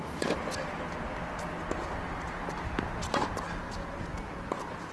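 Tennis rally on a hard court: sharp pops of the racket striking the ball and the ball bouncing, a few seconds apart. The loudest strikes come about half a second in and about three and a half seconds in.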